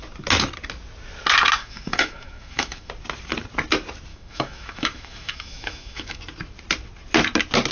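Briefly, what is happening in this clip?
Scattered clicks, crackles and knocks of a thin black plastic takeaway container being handled and worked, with hand tools knocking on the floor mat.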